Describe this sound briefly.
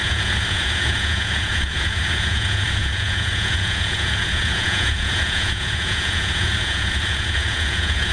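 Wind buffeting the microphone in the open cockpit of a stock 2003 Mazda Miata driven with the top down, over road noise and the car's four-cylinder engine running at a steady cruise.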